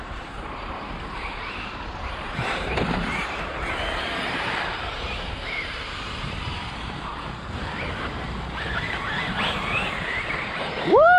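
Traxxas X-Maxx electric RC monster truck running at a distance under outdoor wind noise. Near the end its brushless motor whines loudly, rising in pitch and then falling as the truck accelerates and slows close by.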